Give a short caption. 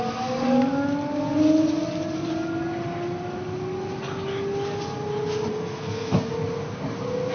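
Electric traction motors of a Copenhagen S-train whining as the train accelerates out of a station: several tones rise steadily in pitch over the rumble of wheels on rail. A few sharp clicks come through.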